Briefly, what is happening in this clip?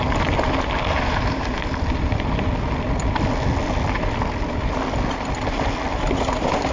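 Mountain bike riding along a dirt singletrack trail: steady rolling tyre and trail noise with a low rumble, and scattered clicks and rattles from the bike over bumps.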